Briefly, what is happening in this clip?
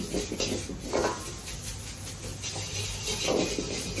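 A metal ladle knocking and scraping in a carbon-steel wok as egg and rice are stir-fried over a gas wok burner, with sizzling.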